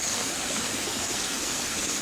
Creek/Brook and Birds (Eiderbach in Rhineland-Palatinate)
A recording of the small Eiderbach brook flowing through the Eiderbachtal in Rhineland-Palatinate. Occasional birdsong can be heard. The recording was taken at an idyllic spot where the small creek flows over pebbles and around rocks, in the dense vegetation of trees and bushes.
The recording was made on 3th July 2022 at 11:40 am with my Huawei P10 lite, no additional processing was applied.
ambient, babbling, birds, brook, creek, field-recording, forest, nature, rivulet, water